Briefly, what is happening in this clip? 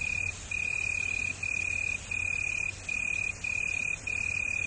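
A cricket trilling at night.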